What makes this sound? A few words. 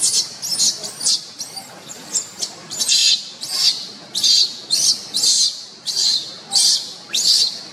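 monkey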